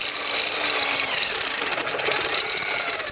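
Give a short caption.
Cordless drill turning a step (cone) drill bit as it cuts a hole in a copper boiler tube plate, its whine rising and falling with trigger and load.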